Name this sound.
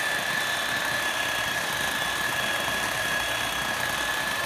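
electric chainsaw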